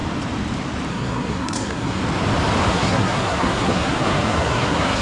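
Mountain stream rushing steadily, growing a little louder about two seconds in.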